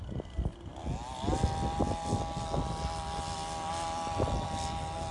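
A motor's drone that rises in pitch about half a second in and then holds steady, over wind buffeting the microphone.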